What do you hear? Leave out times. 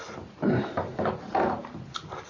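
A person chewing and biting a mouthful of pork stomach, rice and lettuce, with irregular wet mouth clicks and crunches.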